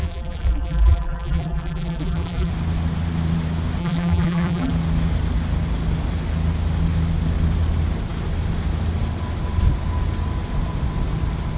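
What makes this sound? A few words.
outboard motor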